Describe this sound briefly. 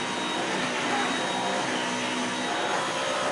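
Dyson V8 cordless stick vacuum running on standard suction as it is pushed over the floor: a steady rush of air with a high motor tone running through it.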